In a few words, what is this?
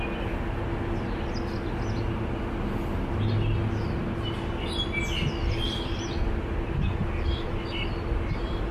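car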